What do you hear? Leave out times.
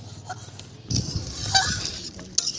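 Long metal spoon stirring spinach and red-lentil dal as it simmers in an iron kadai, scraping the pan and knocking against its rim.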